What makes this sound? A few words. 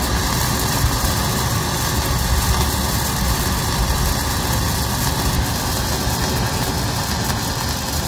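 hand flare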